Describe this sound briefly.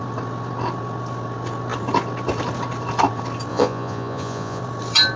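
Scattered clicks, clinks and knocks of metal scooter parts being handled as the rear wheel and swingarm are fitted.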